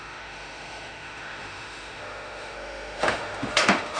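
Corded electric hair clippers buzzing steadily as they trim leg hair. Near the end there are a few sharp, louder knocks.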